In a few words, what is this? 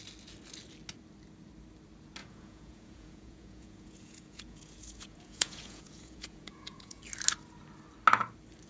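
slime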